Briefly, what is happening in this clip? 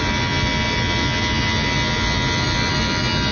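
Cordless electric hair clipper running with a steady buzz as it cuts hair at the side of the head, its blade lever set closed for shaping the corners.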